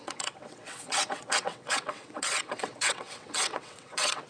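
Hand ratchet clicking as it turns a 13 mm socket on an extension: short bursts of pawl clicks roughly every half second, one for each back-stroke, while the battery hold-down bolt is tightened to clamp a new car battery in place.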